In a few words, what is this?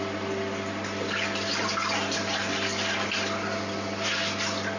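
water splash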